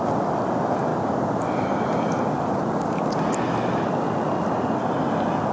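Steady low rumble of outdoor background noise, even and unchanging, with faint high chirps in the middle of the stretch.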